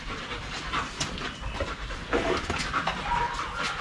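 Dog panting in short quick breaths, growing denser and louder about two seconds in.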